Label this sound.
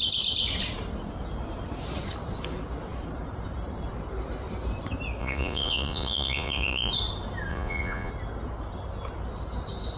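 bird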